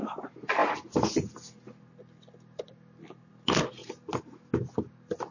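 Cardboard trading-card hobby boxes handled on a table: rustling and scraping in the first second or so, then a sharp knock about three and a half seconds in and several lighter clicks and taps after it.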